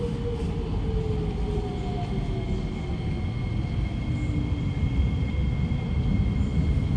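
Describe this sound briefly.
Kawasaki-CRRC Sifang C151B metro train arriving at the platform and slowing, with a whine that falls in pitch and a steady high tone over most of the pass.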